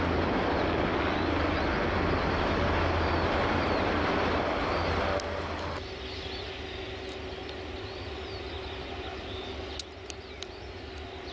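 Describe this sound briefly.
De Havilland Canada Dash 8 twin turboprop climbing out after takeoff: loud engine and propeller noise with a heavy low drone.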